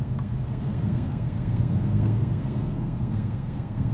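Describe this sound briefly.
Honda CR-V heard from inside the cabin while driving on a city street.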